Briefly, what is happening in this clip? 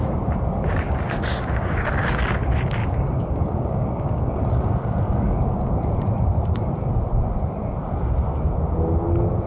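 Dying campfire embers giving off sparse, faint crackles and ticks over a steady low outdoor background noise.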